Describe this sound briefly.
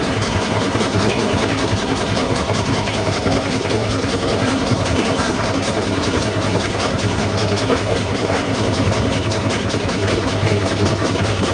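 Vintage stationary diesel engines running steadily, with a fast, even knocking beat over a constant hum.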